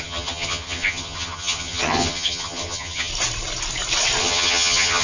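Eggs being cracked into a frying pan of hot vegetable oil: a sharp crack about two seconds in and another a little later, then the eggs sizzling steadily in the oil.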